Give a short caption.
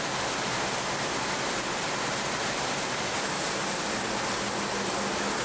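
Steady, even rushing noise of factory machinery running, with a faint low hum under it.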